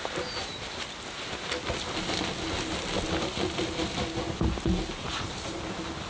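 Footsteps and light rustling as a person walks over moss and rock carrying a wooden pole, with two heavy dull thuds about four and a half seconds in.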